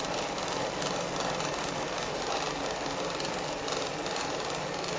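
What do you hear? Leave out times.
Singer 36 carpet sewing machine running at speed: a steady, fast mechanical clatter.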